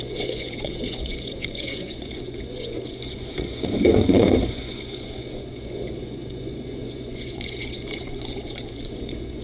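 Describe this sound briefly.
Tap water running and splashing over plastic food trays and lids as they are rinsed in a basin of soapy foam, with dripping.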